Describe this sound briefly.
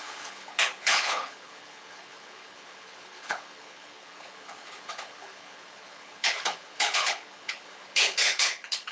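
Metal tongs clanking and scraping against a large stainless steel stockpot as simmered meat is lifted out.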